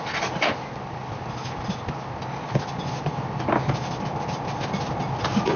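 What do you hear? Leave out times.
Scattered light knocks and taps from cutting and handling dumpling dough on a wooden board and in a glass bowl.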